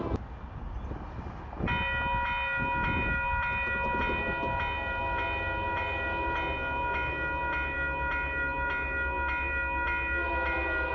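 Train passing with a low steady rumble, its locomotive horn sounding one long steady chord from about one and a half seconds in, with a lower chord joining near the end.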